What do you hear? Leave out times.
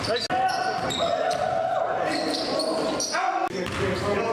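Basketballs bouncing on a gym floor, with indistinct voices of players and spectators throughout, echoing in the gymnasium.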